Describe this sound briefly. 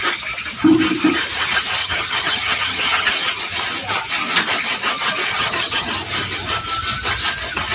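Metal spatula scraping and stirring in a wok, a continuous rasping scrape with a couple of sharper knocks on the pan.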